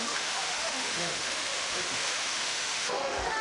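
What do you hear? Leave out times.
Small rock waterfall splashing steadily, an even rushing of falling water, with indistinct voices of people in the background.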